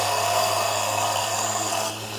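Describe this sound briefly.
Small lathe running with a steady motor hum while a tool scrapes against the spinning cast-iron piston blank.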